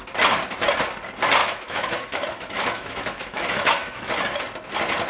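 Household objects rattling and clattering in a room shaken by an earthquake: a dense, continuous clatter with louder surges every second or so.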